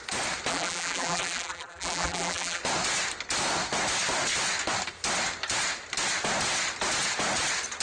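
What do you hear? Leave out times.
Handgun fire from at least two shooters, shots following one another quickly and overlapping so that the cracks run almost continuously, loud enough to overload the recording.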